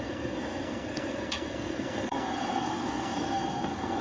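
Gas burner running steadily under a large iron wok of water heating for blanching, with two sharp clinks of a steel ladle against the glass bowl and wok as raw chicken feet are tipped in. A little past halfway a higher steady tone joins the burner noise.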